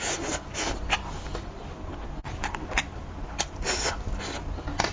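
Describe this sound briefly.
Close-miked chewing and biting of grilled skewered food: a dense run of crisp clicks, crackles and wet mouth sounds over a steady low hum.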